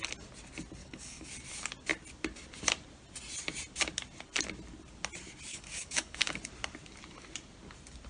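Hands pressing and smoothing a paper cut-out onto a plastic bottle: soft paper rubbing and rustling, with scattered light clicks and taps of fingers on the bottle.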